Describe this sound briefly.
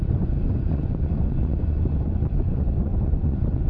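Kioti RX7320 cab tractor's diesel engine running steadily under load while pulling a homemade chisel disc harrow through the soil, heard from inside the cab as a loud, even drone.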